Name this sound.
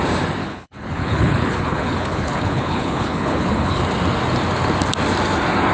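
background noise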